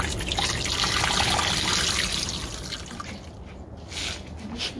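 Water trickling and splashing, fading away about three seconds in, followed by a few light clicks.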